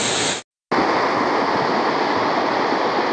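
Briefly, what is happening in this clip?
Muddy floodwater rushing in a torrent down a road, carrying stones and debris: a loud, steady rush of water.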